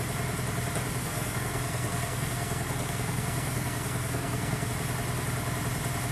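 Lagun vertical milling machine running steadily with a low hum while it mills a piece of steel key stock clamped in the vise.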